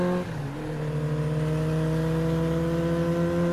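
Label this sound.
car engine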